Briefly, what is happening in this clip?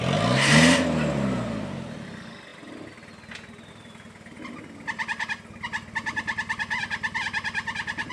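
Off-road vehicle engines under load.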